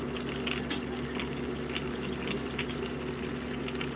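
Squid, tomatoes and onions sizzling in a wok, scattered small pops and crackles over a steady low hum, with a sharper click near the end.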